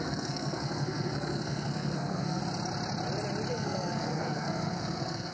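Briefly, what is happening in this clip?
Diesel locomotive engine running loudly and steadily, its heavy black exhaust smoke showing it under load.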